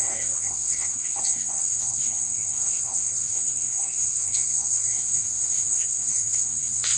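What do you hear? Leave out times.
Steady, high-pitched drone of insects.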